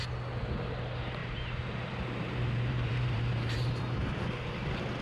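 Steady low motor hum over a noisy outdoor background, louder for a second or so in the middle.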